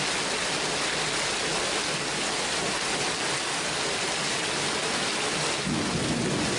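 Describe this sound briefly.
Heavy rain pouring down steadily on trees and foliage, a dense even hiss.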